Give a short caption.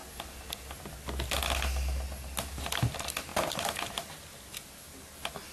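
Handling noise from a camera being repositioned on its mount.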